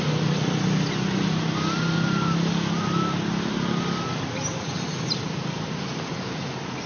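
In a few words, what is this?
engine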